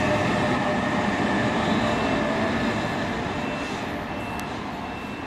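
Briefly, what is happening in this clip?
NJ Transit train with an ALP-46 electric locomotive on the rear running past and pulling away.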